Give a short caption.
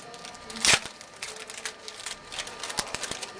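Bowman Chrome baseball cards being handled and flipped through: a quick run of light clicks and rustles.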